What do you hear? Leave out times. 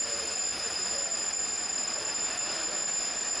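Homemade turbojet engine built from a Holset HX turbocharger, running steadily on a jet go-kart: a loud rushing hiss with a steady high-pitched turbine whine in two tones.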